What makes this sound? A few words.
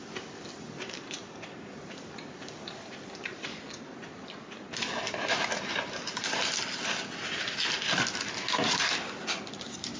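food wrapper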